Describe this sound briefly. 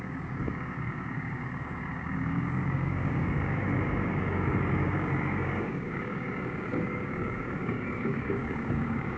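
Case JX75C front-loader tractor's diesel engine running under load as the loader works, its revs rising and falling a couple of times.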